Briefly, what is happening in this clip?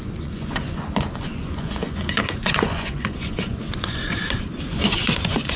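Irregular light clicks and taps of a plastic brake-light housing and its wiring being handled and pressed into place on a fiberglass truck cap.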